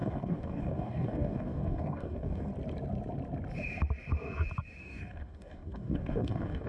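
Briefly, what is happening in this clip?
Steady muffled underwater rumble heard through a camera's waterproof housing.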